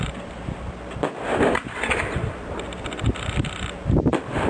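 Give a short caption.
'Indescribable' consumer firework cake firing a long, unbroken run of shots: repeated launch thumps and bangs from aerial bursts, with crackling between them.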